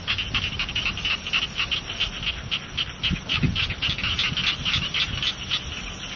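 Night chorus of frogs and insects: a rapid pulsed calling at about five pulses a second over a steady high-pitched insect trill, with low rumbling from wind or handling of the microphone.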